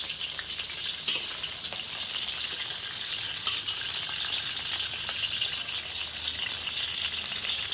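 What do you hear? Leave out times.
A whole chicken sizzling steadily in hot oil in a metal wok as it browns.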